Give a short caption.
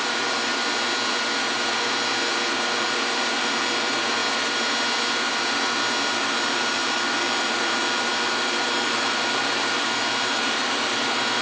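Metal lathe running steadily, set up for thread cutting: an even mechanical hum with several held whining tones from its motor and gearing.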